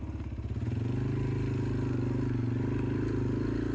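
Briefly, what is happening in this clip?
Motorcycle engine running at low trail speed.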